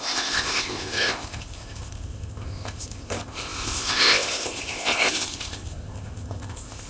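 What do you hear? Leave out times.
Orange plastic fan rake scraping over dusty ground and dragging dry leaves and twigs, in long strokes.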